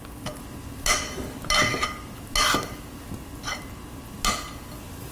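A spoon knocking against a glass trifle dish while thick chocolate pudding is spooned in: about five short clinks at uneven intervals, each ringing briefly.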